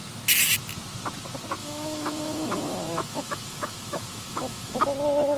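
Backyard chickens clucking, with two drawn-out calls, one about one and a half seconds in and one near the end. A few sharp clicks and a short rustle come at the start.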